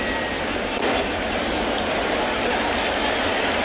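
A single sharp pop about a second in as a 97 mph four-seam fastball smacks into the catcher's leather mitt, over the steady murmur of a ballpark crowd.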